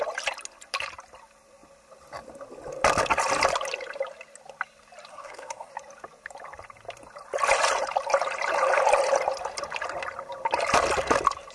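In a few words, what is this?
water splashing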